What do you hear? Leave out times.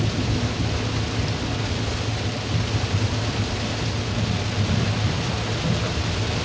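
Heavy rain beating on a car's roof and windscreen, heard from inside the cabin, over the steady low drone of the car driving on the wet road.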